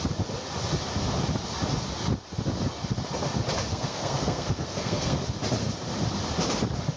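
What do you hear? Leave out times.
Passenger train running at speed, heard from an open coach door: wheels clattering over rail joints and points, settling into a steadier rolling noise.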